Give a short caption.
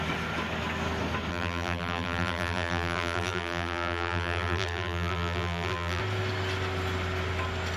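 Heavy diesel earthmoving machinery working: the engines of Komatsu PC1250 excavators and Caterpillar 777F haul trucks running under load, the engine note rising and falling, with scattered knocks.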